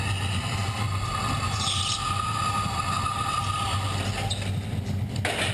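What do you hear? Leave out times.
Go-karts racing, heard from on board: a steady motor drone whose pitch drifts up and down as the karts accelerate and slow through the corners.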